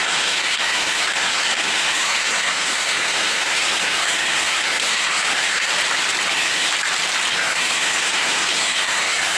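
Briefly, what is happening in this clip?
Heavy rain falling steadily, with scattered sharp drop ticks against an even hiss of rainfall.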